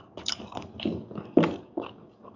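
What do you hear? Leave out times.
Close-miked chewing with many irregular, sharp crunches of crispy fried pork skin being bitten and chewed.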